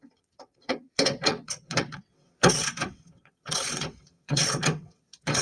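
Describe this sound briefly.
Socket ratchet wrench clicking in short runs, about a dozen strokes with pauses between, as a seatbelt anchor bolt is turned out of the car floor.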